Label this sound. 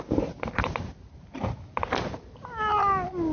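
cat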